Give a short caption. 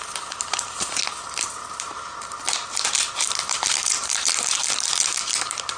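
Foil soup-base sachet torn open and handled.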